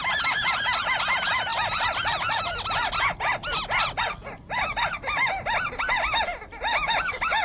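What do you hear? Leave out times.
Shrike calls.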